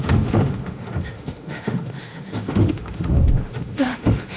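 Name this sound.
truck door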